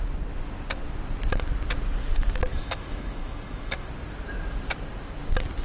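Irregular sharp clicks and taps, about ten of them, over a quiet background: a small handheld camera being handled close to its microphone. The loudest taps come about a second and a half, two and a half and five and a half seconds in.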